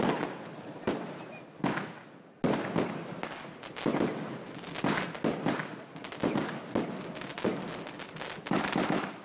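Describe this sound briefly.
Aerial fireworks bursting.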